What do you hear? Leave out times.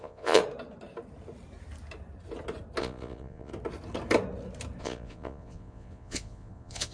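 Irregular small clicks and knocks of hands and tools working on a heat pump condenser's wiring.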